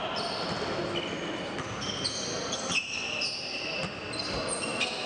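Basketball game sounds: sneakers squeaking repeatedly on a hardwood court, a basketball bouncing a few times, and players' voices calling.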